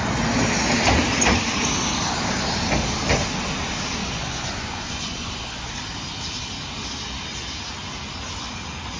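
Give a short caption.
Road traffic going by on a busy street.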